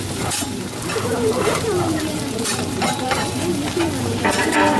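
Okonomiyaki and shredded cabbage sizzling steadily on a large flat iron griddle. A metal spatula scrapes and taps on the griddle a few times, most strongly near the end.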